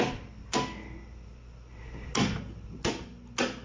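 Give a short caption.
Square D circuit breakers being snapped on one after another in a breaker panel: about eight sharp clicks, irregularly spaced.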